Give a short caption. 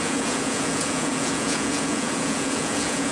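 Steady machine hum, unchanging throughout.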